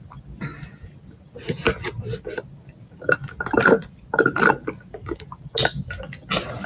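Close-up chewing and mouth sounds in irregular bursts, with a few sharp clicks.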